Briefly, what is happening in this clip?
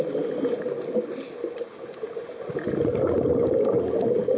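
Scuba diver breathing through a regulator underwater.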